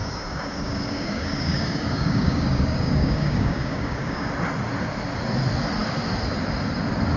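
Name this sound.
tram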